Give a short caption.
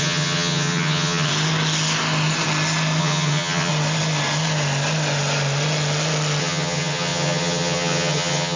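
Diesel pulling tractor running flat out while dragging a weight sled.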